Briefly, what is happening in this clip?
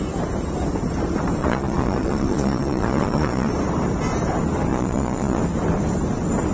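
Engine and road noise of a moving vehicle, heard from on board.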